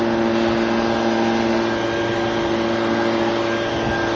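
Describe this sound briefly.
Gas leaf blower running at high throttle, blowing snow off railroad switch rails and plates with a loud, steady engine note and a rush of air.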